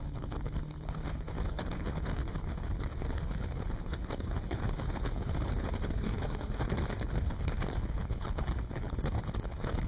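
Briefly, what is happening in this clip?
Heavy wind buffeting on a microphone mounted on a moving motorcycle, with the motorcycle's engine running underneath, its pitch rising and falling as it rides through bends.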